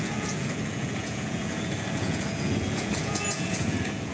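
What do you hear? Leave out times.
Road-works machinery running on a street: a steady low mechanical rumble with a few sharp clanks.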